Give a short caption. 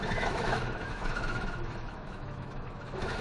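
City bus engine pulling away from a stop and accelerating, its pitch rising and falling as it works through the gears, heard from inside the cabin at the front.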